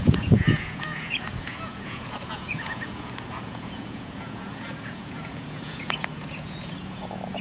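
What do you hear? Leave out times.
Wetland wildfowl calling: ducks and geese honking and quacking.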